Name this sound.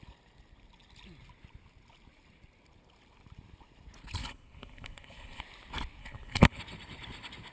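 water splashing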